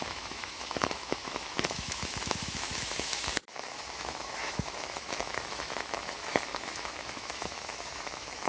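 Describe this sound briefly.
Heavy rain falling, a steady hiss with many close, sharp drops.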